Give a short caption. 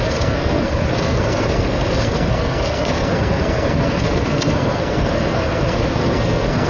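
Shop towel rubbing and wiping over the oily metal balance shaft housing of a Toyota 2AR-FE engine, a steady scrubbing rustle.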